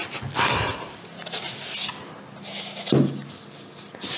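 An upturned plastic bowl's rim pressed and twisted through rolled dough on a floured wooden board, making short scraping rubs, with a single sharp knock about two and a half seconds in.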